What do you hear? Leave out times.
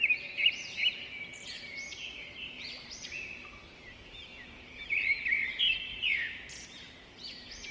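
Small birds chirping and twittering in repeated bursts of quick high notes, with a faint steady low hum underneath.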